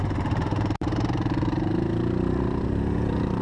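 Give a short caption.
Single-cylinder Suzuki DR dual-sport motorcycle engine running while being ridden on a dirt trail, the revs rising and falling a few times.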